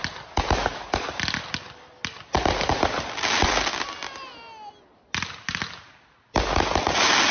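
Consumer fireworks going off: a rapid run of sharp bangs and crackling, with a few falling whistling tones about three and a half seconds in. The sound cuts out abruptly twice and comes back with a fresh burst of bangs and crackle.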